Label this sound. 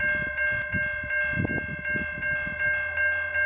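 train horn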